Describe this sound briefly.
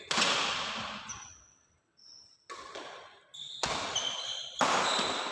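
Doubles badminton rally in an echoing sports hall: rackets smacking the shuttlecock and shoes squeaking and stamping on the court floor.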